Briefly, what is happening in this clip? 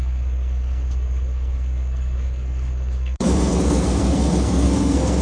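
Engines running steadily at idle, a low even drone.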